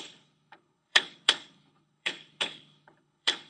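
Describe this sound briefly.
Hammer driving a small punch against the inner race of a lathe spindle's tapered rear bearing to break the taper: sharp, ringing metal-on-metal taps in quick groups of four to seven, with short pauses between groups.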